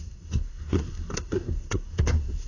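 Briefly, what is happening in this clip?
Pliers working a ground wire inside a metal electrical box: irregular clicks, taps and scrapes of tool and wire against the box, over low rumbling handling noise.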